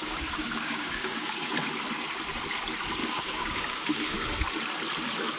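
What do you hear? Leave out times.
Water running steadily along a narrow concrete irrigation channel, a continuous trickling stream sound.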